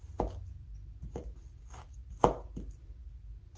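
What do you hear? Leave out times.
Knife slicing through soft frozen acrylic paint cast as chicken wings, each cut ending in a sharp tap of the blade on the surface beneath.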